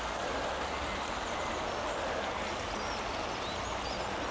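Steady rush of a fast-flowing river, with wind rumbling on the microphone. A few faint high chirps come and go.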